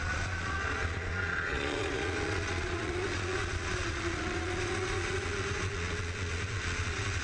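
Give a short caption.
BMW S1000RR sport motorcycle's inline-four engine running at freeway speed under a steady rush of wind and road noise.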